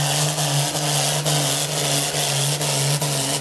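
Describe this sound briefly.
Diesel pulling tractor's engine running flat out under full load as it drags the weight sled down the track.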